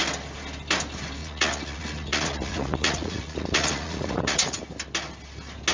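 1973 GMC 6500's eight-cylinder gas engine running with a steady low hum, under a sharp clattering knock that repeats about every two-thirds of a second.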